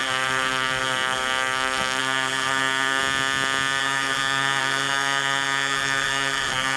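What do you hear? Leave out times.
Super Hurricane 24 vintage spark-ignition model aero engine, a small single-cylinder two-stroke, running on a test stand and turning a 10x6 wooden propeller with a steady buzzing note.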